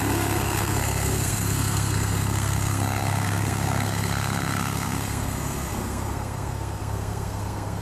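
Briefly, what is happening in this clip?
Cessna U206G Stationair's six-cylinder piston engine and propeller running at low taxi power as the aircraft taxis.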